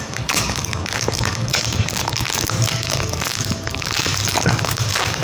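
Plastic wrapper of a Nabati wafer-cake pack crinkling and tearing as it is pulled open by hand and with the teeth, a run of irregular sharp crackles.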